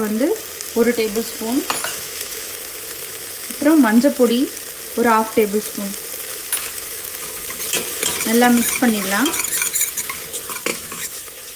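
Metal spoon stirring masala in a stainless steel pressure cooker over a light sizzle. The spoon scrapes the pot in strokes that dip and rise in pitch, and it clicks and knocks against the metal more busily in the second half.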